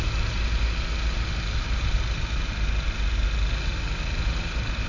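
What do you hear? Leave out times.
Motorcycle engine running steadily at cruising speed, a continuous low drone mixed with wind rush, heard from a camera mounted on the moving bike.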